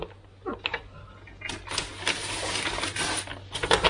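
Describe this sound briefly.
Paper wall template crinkling and rustling as it is handled and pressed into place against the wall, in a run of irregular crackly bursts.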